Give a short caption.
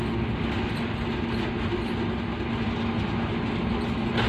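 GEU-40 diesel-electric locomotive running at speed, heard from inside its cab: a steady engine drone with a low hum over continuous wheel-and-rail noise.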